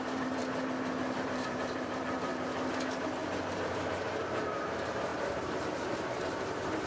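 Ruston & Hornsby diesel shunter's engine running steadily, heard from inside its cab while the driver works a control lever. A low hum holds until about halfway through, then the engine note shifts higher.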